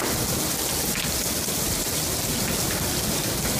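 Sleet falling: a faint, steady fine hiss of ice pellets, with a few sharper ticks standing out.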